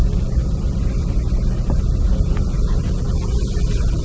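Steady low hum of room noise, with a few faint short squeaks of a marker writing on a whiteboard.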